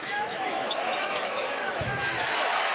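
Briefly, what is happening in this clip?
Live college basketball game sound in an arena.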